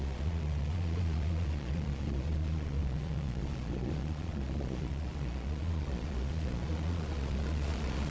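Loud wind buffeting the microphone aboard a moving tour boat, over the steady low drone of the boat's engine.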